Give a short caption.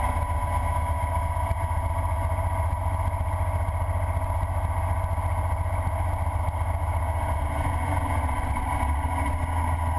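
Ural sidecar motorcycle's flat-twin engine running steadily at cruising speed on the road.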